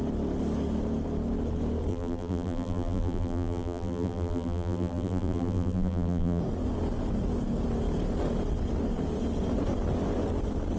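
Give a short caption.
Briggs & Stratton LO206 single-cylinder four-stroke kart engine running flat out and close to the microphone, its revs repeatedly falling and rising as the kart brakes for corners and accelerates out of them.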